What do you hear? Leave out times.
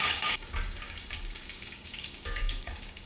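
Potato and ground beef croquettes deep-frying in hot oil, a steady sizzling crackle, while a mesh skimmer is drawn through the oil.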